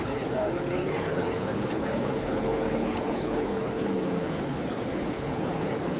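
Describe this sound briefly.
Men shouting and arguing heatedly in Arabic inside a bus, over the steady noise of the moving bus.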